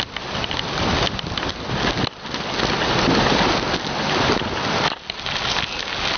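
Wind rushing over the microphone of a camera carried on a moving bicycle, with the bike's tyres rolling along the path. It is a steady rushing noise broken by a few brief, sudden dips.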